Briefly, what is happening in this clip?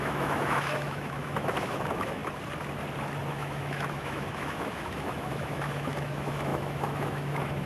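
Wind buffeting the microphone over open water.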